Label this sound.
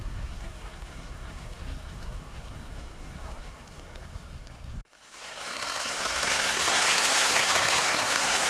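rain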